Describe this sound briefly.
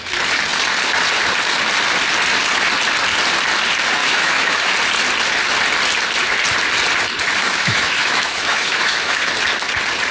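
Large audience applauding.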